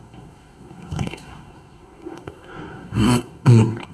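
A quiet hall for about three seconds, then near the end two short, low vocal sounds from a man, the second louder, sounding like grunts or throat-clearing rather than words.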